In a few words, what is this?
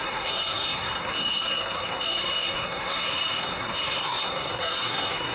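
reversing alarm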